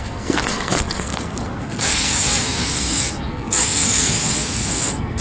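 Paint spraying in hissing bursts: a few light clicks, then a long hiss about one and a half seconds in, a brief pause, a second long hiss, and a short spurt near the end.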